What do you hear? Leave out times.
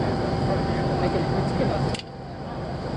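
Steady low hum of a moored ship's diesel engines, mixed with the indistinct voices of people nearby.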